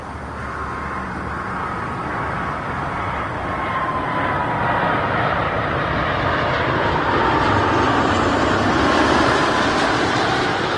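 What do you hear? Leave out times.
Airbus A330-343's twin Rolls-Royce Trent 700 turbofans on final approach.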